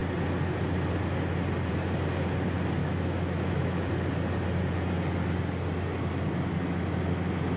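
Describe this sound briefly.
GE H80 turboprop engine and propeller of a DHC-3 Turbine Otter seaplane in flight, heard inside the cockpit as a loud, steady low drone over a rushing hiss.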